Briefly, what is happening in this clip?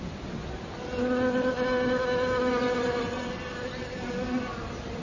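Bees buzzing faintly, a low hum that swells and fades several times as they fly among the flowers.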